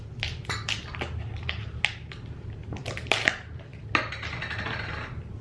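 Glass preserve jars being opened and spooned from: a run of sharp clicks and clinks from the lids and a metal spoon against the glass, then a scraping sound from about four seconds in as the spoon works through the preserves.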